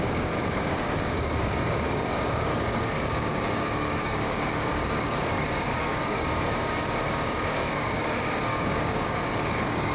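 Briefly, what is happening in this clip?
ATV engine running steadily while riding along a trail.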